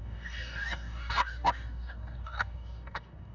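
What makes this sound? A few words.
laughter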